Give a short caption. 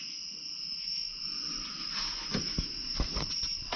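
A steady high-pitched insect trill.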